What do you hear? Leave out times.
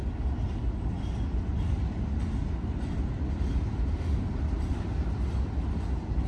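Freight train cars rolling past: a steady low rumble of steel wheels on rail, with scattered faint clicks from the wheels.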